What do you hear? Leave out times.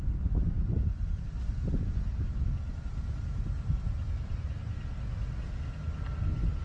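Wind buffeting the microphone.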